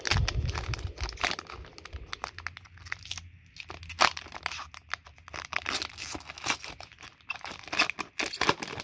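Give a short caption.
Foil wrapper of an Upper Deck Artifacts hockey card pack being torn open and crinkled by hand.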